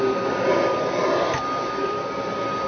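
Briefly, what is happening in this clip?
Kirby Heritage II Legend upright vacuum cleaner running, with a steady high motor whine over the rush of suction as it is pushed across felt floor padding. A few brief louder swells come and go.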